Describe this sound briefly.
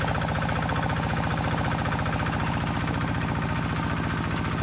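Kubota RD65 single-cylinder diesel engine on a two-wheel hand tractor, chugging steadily under load while the tractor plows a flooded rice paddy. Its note shifts a few times along the way.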